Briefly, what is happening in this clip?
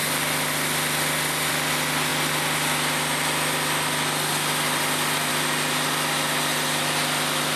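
Yanmar diesel engine of a Wood-Mizer LT40 Wide band sawmill running steadily.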